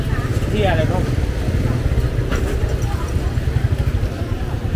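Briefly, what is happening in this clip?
Busy market crowd ambience: scattered voices of nearby shoppers and vendors over a steady low rumble.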